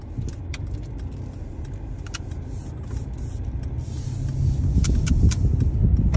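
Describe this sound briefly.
Low rumble of a car on the move, heard from inside the cabin, with scattered light clicks and rattles.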